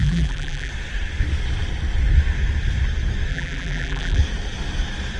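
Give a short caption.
Wind buffeting the action camera's microphone in gusts over a steady hiss of choppy water and spray around a sea kayak paddling through small surf.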